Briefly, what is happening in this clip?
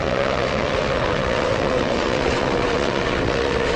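Boeing 747-8F freighter's four GEnx turbofan engines on final approach.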